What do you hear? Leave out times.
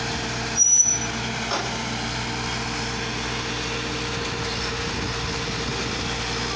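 Truck-mounted water-well drilling rig running steadily, its engine and rotary drive holding an even drone.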